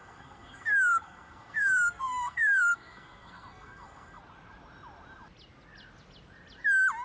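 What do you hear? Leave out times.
Black-throated laughingthrush singing.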